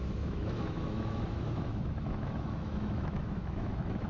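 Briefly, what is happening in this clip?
UTV fitted with a 1000 cc motorcycle engine, driving under power.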